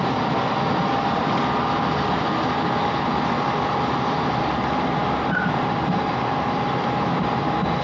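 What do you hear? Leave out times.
Class 165 diesel multiple unit heard from inside the carriage: the underfloor diesel engine runs steadily under power over rail running noise.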